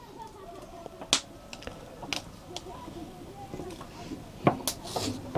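A large knife chopping a boiled chicken on a round wooden chopping block: about half a dozen sharp, irregular knocks, the loudest about a second in and a cluster of them near the end.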